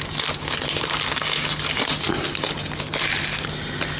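Thin CPE plastic bag crinkling and crackling as a cable is pulled out of it, the crackles dying away near the end.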